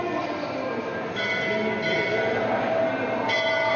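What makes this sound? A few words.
bell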